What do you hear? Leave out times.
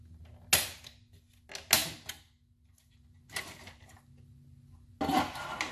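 Plastic retaining clips of a 2005 Ford Mustang instrument cluster lens snapping loose by hand.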